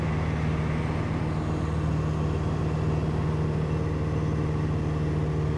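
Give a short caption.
Cessna 172's piston engine and propeller running at a steady cruise power, a constant even drone heard from inside the cabin in flight.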